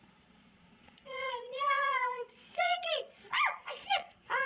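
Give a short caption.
High-pitched wordless cries.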